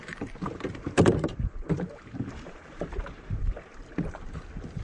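Water slapping against a small boat's hull, with irregular low wind rumble on the microphone and scattered knocks, the loudest a sharp knock about a second in.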